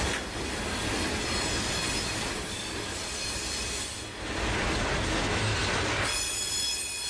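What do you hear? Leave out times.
Freight cars of a long train rolling past at trackside, a steady rumble and clatter of wheels on rail joints.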